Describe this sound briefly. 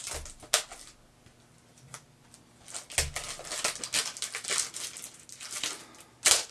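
Plastic shrink-wrap being peeled off a Blu-ray case and crumpled in the hands: irregular crinkling and rustling, with a few sharp clicks.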